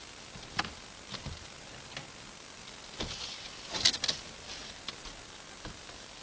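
Scattered light knocks, taps and rustles of corrugated plastic (Coroplast) body panels as the velomobile's shell is closed around the rider, busiest about halfway through.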